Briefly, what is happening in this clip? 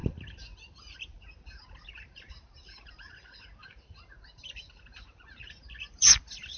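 Pet budgerigars and a lovebird chattering and chirping.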